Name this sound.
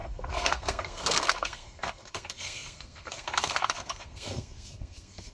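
aluminium foil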